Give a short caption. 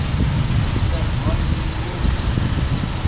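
A 2010 Honda CR-V's 2.4-litre four-cylinder engine idling steadily, a continuous low rumble heard from outside the vehicle.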